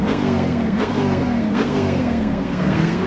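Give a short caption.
Car engine accelerating hard, its revs climbing and dropping back several times as it runs up through the gears.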